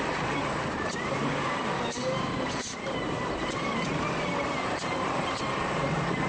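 Volvo BM 4300 wheel loader's diesel engine and hydraulics working, sped up five times, so that it sounds as a dense, high drone whose pitch wavers up and down as the load changes. A few short knocks come through it.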